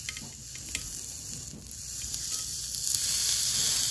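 Beef fillet steak sizzling on a hot iron griddle plate: a steady frying hiss with scattered pops of fat, growing louder over the last couple of seconds.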